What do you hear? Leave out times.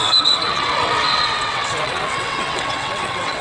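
Volleyball tournament hall ambience: many overlapping voices of players and spectators.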